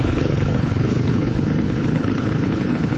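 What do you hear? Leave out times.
Off-road dirt bike engine running steadily under way.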